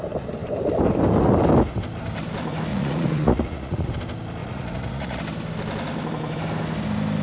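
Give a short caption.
Sea-Doo jet ski engine running with a steady hum.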